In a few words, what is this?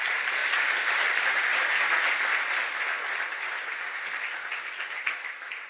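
audience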